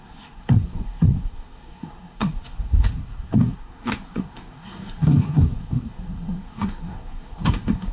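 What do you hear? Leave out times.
Irregular plastic clicks, knocks and clunks as a 2006 VW Polo Mk4 rear light cluster is handled and pushed back into its housing.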